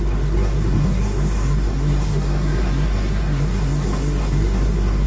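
Steady electrical mains hum with buzzy overtones, picked up in the microphone and sound-system feed.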